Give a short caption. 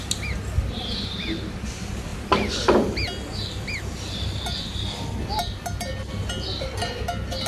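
A tiny spoon beating egg in a small glass bowl, clinking and ringing against the glass in quick runs, with a few louder knocks.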